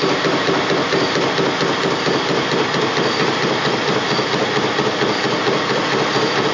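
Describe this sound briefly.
Metal lathe spinning a BMW motorcycle connecting rod in its chuck while the cutting tool takes material off it: a steady machine hum with a rapid, even tapping.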